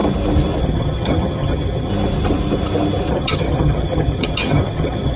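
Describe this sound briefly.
Samsung front-loading washing machine in its wash cycle: the drum turns with a steady motor hum while the wet load sloshes and tumbles.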